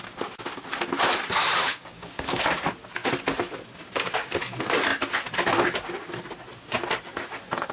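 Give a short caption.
Cardboard toy box and its plastic packaging being handled and opened by hand: irregular clicks, scrapes and crackling.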